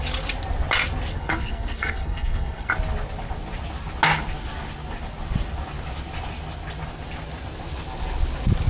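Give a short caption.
Hand scraping of a hardwood block with a small metal blade, in quick repeated strokes.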